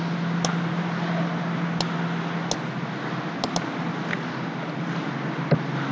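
Computer mouse clicking, about eight separate sharp clicks with a couple of quick pairs, over a faint steady hiss. A low hum fades out about two and a half seconds in.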